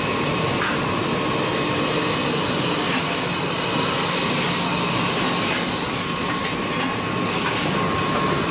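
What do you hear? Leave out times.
Automatic kitchen towel roll packing machine and its conveyors running: a steady mechanical din with a constant whine and irregular clacks and knocks.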